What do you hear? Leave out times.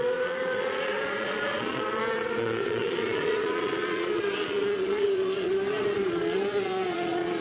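A pack of mini sprint cars racing on a dirt oval, several engines running at once. Their pitch rises and falls again and again as the cars accelerate and back off around the track.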